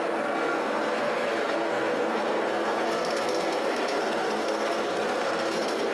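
Several small piston engines on a hand-built eight-engine helicopter running together, a loud, steady, rattling drone. From about three seconds in, a high whine joins in, from a cordless drill used as a starter to spin up another engine, and stops shortly before the end.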